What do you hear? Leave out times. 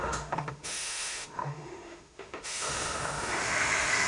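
Airbrush hissing as it sprays thin paint, over the low pulsing hum of an airbrush compressor.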